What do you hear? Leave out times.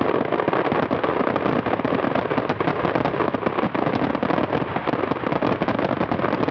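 Fireworks finale: a dense, continuous barrage of shell bursts and crackling.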